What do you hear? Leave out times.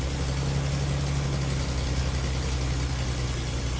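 Remote-control toy tractor's small electric motor and plastic gears running steadily.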